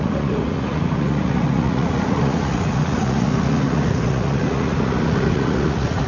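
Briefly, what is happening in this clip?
Street traffic.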